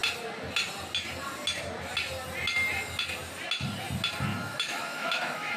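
Regular sharp knocking, about two strikes a second, each with a brief ring.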